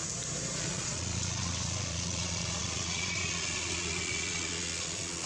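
A motor vehicle's engine running steadily as a low hum, swelling about a second in and then easing off slightly, like a vehicle passing close by.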